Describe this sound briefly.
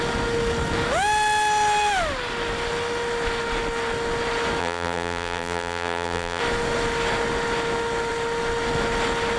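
Bixler 1 RC plane's electric motor and pusher propeller whining steadily, heard from the onboard camera with air rushing past.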